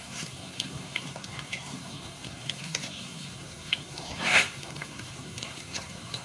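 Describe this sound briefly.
Wooden spoon stirring thick batter in a stainless steel bowl, with scattered light clicks and knocks as the spoon works through the batter and against the bowl. Chickens cluck in the background.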